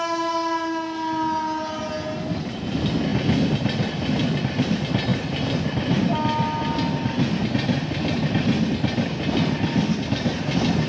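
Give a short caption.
WAP-7 electric locomotive sounding a long horn blast as it passes at speed.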